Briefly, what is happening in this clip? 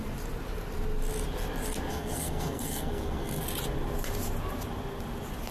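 Scissors cutting through a bundle of layered tulle: a series of short, irregular snips, faint.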